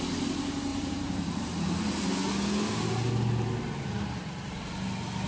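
Mega truck's engine running and revving as it pulls away, the revs climbing about two seconds in and dropping back after about three and a half seconds.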